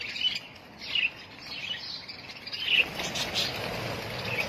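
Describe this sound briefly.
A flock of budgerigars chattering and chirping without pause, many overlapping calls at once.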